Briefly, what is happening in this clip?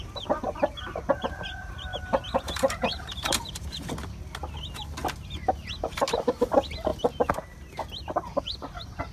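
Bangkok game chickens clucking, mixed with many short high peeps from chicks.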